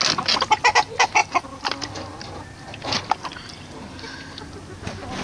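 A hen clucking in a quick run of short calls, over water sloshing as raw meat is washed in a pan at the start.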